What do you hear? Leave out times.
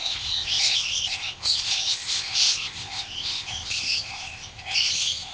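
A flock of rainbow lorikeets screeching and chattering in a dense, continuous mix of fast high chirps.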